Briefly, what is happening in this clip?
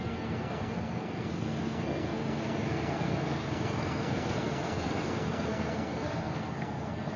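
Steady road noise of a vehicle driving through city traffic, heard from inside with the window open, with faint horns now and then.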